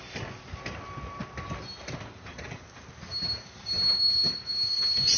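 Railroad passenger train's wheels squealing against the rails as it rolls along, over a rhythmic low knocking. A thin high squeal sets in a little past halfway and peaks sharply near the end.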